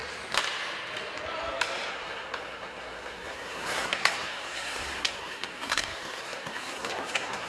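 Ice hockey play: skates scraping on the ice, with a dozen or so sharp clacks of sticks hitting the puck and the ice, and players' shouts now and then.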